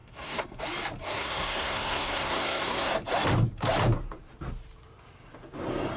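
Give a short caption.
Cordless drill-driver driving screws into wood.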